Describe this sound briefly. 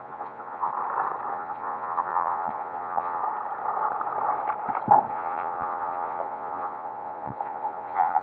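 Underwater sound picked up by a waterproof camera during a spearfishing dive: a steady muffled wash with scattered faint clicks.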